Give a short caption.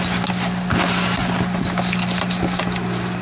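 An original WWII Soviet aluminium canteen handled and slipped out of its cloth cover: fabric rustling with scattered light clicks and knocks of metal.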